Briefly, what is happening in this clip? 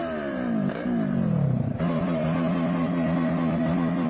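Sport motorcycle engines revved in turn on the throttle, their pitch sweeping up and falling back again and again: a Kawasaki Z900 inline-four, a Yamaha R3 parallel twin and a Honda CBR150 single.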